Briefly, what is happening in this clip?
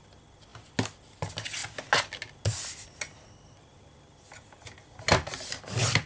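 Patterned paper being handled and trimmed on a Kaisercraft paper trimmer.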